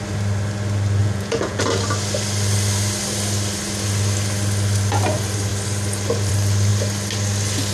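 Raw minced meat and bone pieces sizzling as they are added to hot oil and fried onions and stirred in. A metal spoon scrapes and knocks against the metal pot a few times, over a steady low hum.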